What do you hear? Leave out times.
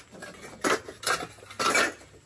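Hollow ceramic bricks clinking and knocking against each other as they are handed down from a truck bed and stacked.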